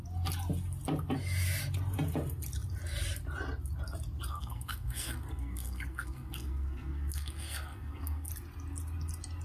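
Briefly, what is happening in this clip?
Close-up mouth sounds of eating with the fingers: wet chewing, lip smacks and finger licking in short scattered bursts.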